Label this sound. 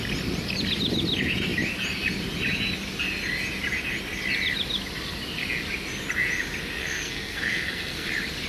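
rooster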